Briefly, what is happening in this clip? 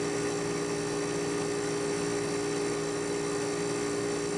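Compressor of a vintage Westinghouse AC051M7Q7 5,000 BTU window air conditioner running steadily, a loud even hum that does not change; the owner thinks it is a reciprocating compressor.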